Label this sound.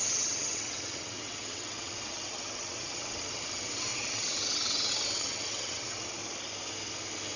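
belt grinder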